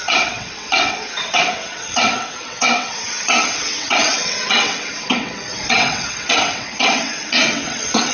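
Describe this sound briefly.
Low workshop background.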